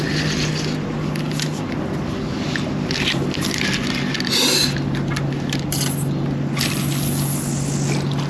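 A steady low motor hum that weakens about two seconds in and returns strongly about halfway, with scattered light clicks and a brief swish a little before the middle.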